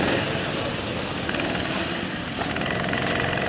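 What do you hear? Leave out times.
Go-kart engines running on the track.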